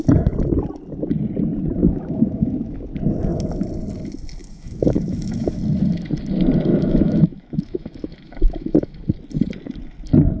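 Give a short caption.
Sea water sloshing and gurgling around a waterproof camera at the surface, with many scattered knocks and clicks. Stretches of high hiss come and go a few times.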